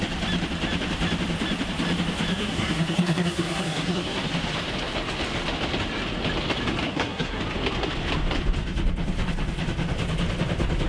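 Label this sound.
steam locomotive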